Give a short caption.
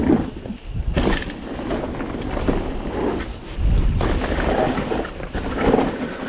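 Mountain bike ridden fast down a dirt jump trail.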